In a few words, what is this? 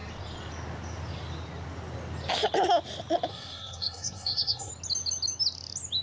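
baby laughter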